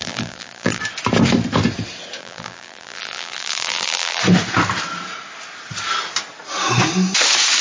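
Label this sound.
pouring powder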